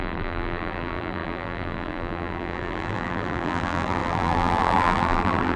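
Boeing 747-400's four jet engines at takeoff power during the takeoff roll: a steady roar that grows louder about three and a half seconds in.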